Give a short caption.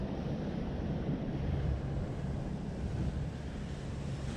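Motorboat engine running steadily at sea, with wind buffeting the microphone and water rushing past.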